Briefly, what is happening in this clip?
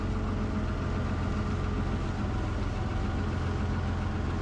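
Engine of a wooden canal boat running steadily under way, a constant low drone that holds one speed throughout.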